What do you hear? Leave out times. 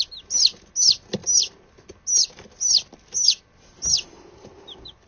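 Shamo chicks peeping.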